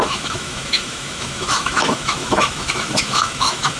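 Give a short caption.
Close-up eating sounds: chewing and mouth noises while eating salad and toast, with irregular sharp clicks of a fork against the plate.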